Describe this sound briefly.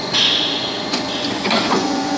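SB38CNC-TSR-3A CNC tube bender working through a handlebar bend: a steady hum from its drives, with short hisses and metallic clanks as the clamps and bending die close, swing and release on the steel tube.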